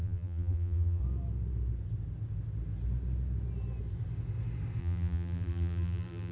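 Ford Shelby GT500 supercharged V8 engines rumbling steadily at low speed as the cars roll past in a line.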